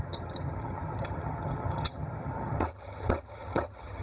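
Taurus Curve .380 ACP double-action-only pistol fired four times in quick succession, about two shots a second, starting a little under three seconds in. Before the shots there is a steady rumbling hiss with a few faint clicks.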